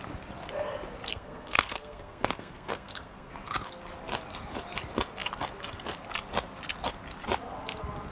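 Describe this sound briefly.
A person eating close to the microphone: biting and chewing raw vegetables and rice, with many short, sharp crunches and clicks scattered throughout.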